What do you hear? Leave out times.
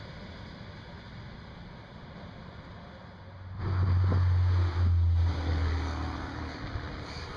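ET2M electric multiple unit train running away along the track, its noise fading.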